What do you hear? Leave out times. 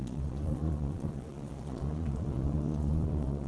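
Thunder from a violent thunderstorm.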